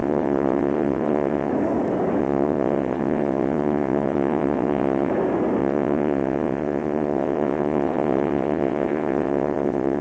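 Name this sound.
train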